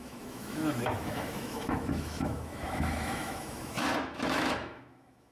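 Pneumatic impact wrench hammering on a truck-bed mounting bolt in two short bursts about three and a half seconds in, after a few knocks as the socket and extension are set on the bolt.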